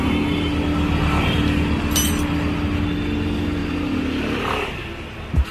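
A motor engine idling steadily, fading away about four and a half seconds in, with a brief metallic clink partway through and a sharp knock near the end.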